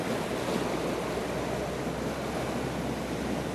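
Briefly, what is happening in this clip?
Atlantic surf breaking over and washing across rocky ledges.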